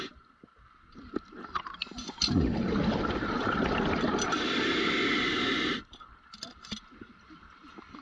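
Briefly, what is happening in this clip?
Scuba diver breathing through a regulator underwater.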